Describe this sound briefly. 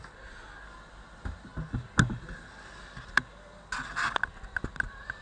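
Handling noise from a handheld camera being moved about: scattered light clicks and knocks.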